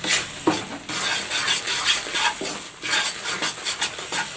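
Wooden spatula stirring and scraping thick, frothy Mysore pak batter of gram flour, sugar and oil around a nonstick kadai, in quick repeated strokes a few times a second.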